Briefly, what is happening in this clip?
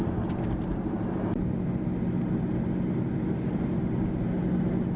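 Steady road noise and engine hum of a moving car, heard from inside the cabin.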